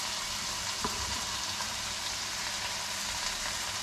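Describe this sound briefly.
Chef's knife cutting tomatoes on a bamboo cutting board.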